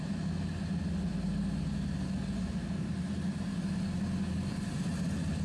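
The 1931 Ford Model A street rod's 302 cubic-inch V8, breathing through Hooker headers and dual exhaust, running at a low, steady speed as the car creeps past. The engine note holds even throughout, with a fast, steady exhaust pulse underneath.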